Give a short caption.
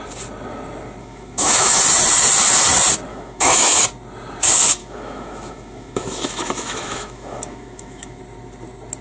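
Airbrush spraying in short hissing bursts, about seven of them.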